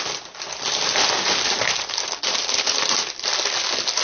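Packaging crinkling as it is handled, irregular and nearly continuous with a few brief pauses.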